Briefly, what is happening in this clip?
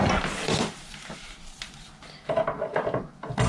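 A stand mixer's power cord being handled: a few faint rustles and light knocks.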